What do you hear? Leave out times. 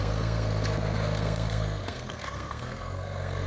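Skid steer engine working under load, its pitch rising and falling, while wood framing is crushed and splintered.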